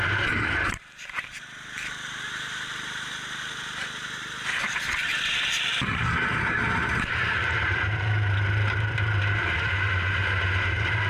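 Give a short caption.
Riding lawn mower engine running steadily under load with a strong low drone.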